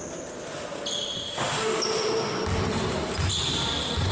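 Basketball bouncing on a sports-hall floor, about one thump a second from about one and a half seconds in, with short high squeaks of sneakers on the court.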